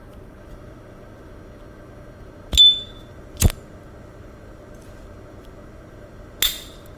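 S.T. Dupont Ligne 2 lighter: the lid flips open with a bright metallic ping, and a fainter click follows under a second later as the lighter is lit. About three seconds after that comes a loud, sharp metallic click, most likely the lid snapping shut.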